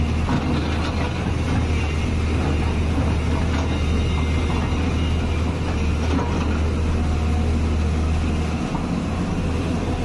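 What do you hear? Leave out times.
Tata Hitachi crawler excavator's diesel engine running steadily under working load as the machine digs, swings and loads rock.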